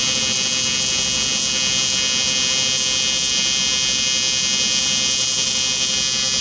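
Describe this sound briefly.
A steady electrical hum.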